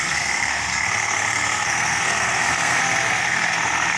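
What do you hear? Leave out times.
Diesel tractor engines running steadily, the Eicher 485's three-cylinder diesel and a front-loader tractor working together to free a trolley stuck in sand.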